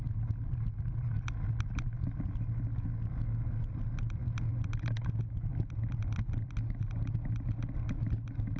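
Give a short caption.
Cyclocross bike ridden fast over bumpy grass, heard from a camera mounted on the bike or rider: a steady low rumble with frequent rattling and clattering knocks as the bike jolts over the ground.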